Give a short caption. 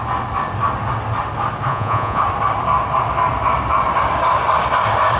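Model railway train running past close by.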